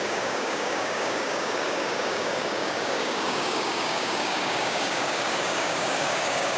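Waterfall cascading down a sloping rock face: a steady rush of water, slightly louder in the second half.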